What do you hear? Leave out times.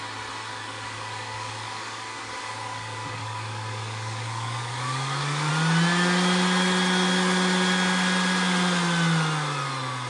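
Milwaukee M18 FUEL brushless random orbital sander running with no load, its pad spinning and orbiting freely with a steady hum.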